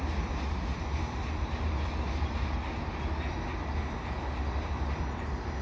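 CN manifest freight train rolling away down the line: a steady, even rumble of cars and wheels on the rails.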